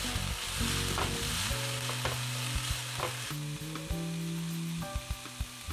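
Finely chopped vegetables sizzling in oil in a frying pan. A silicone spatula scrapes and taps against the pan a few times in the first half as they are stirred.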